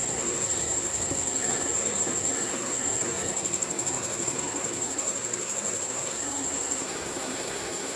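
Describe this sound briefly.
Insects trilling.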